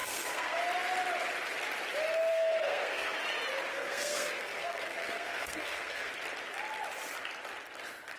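Audience applauding, with scattered shouts from the crowd, dying away near the end.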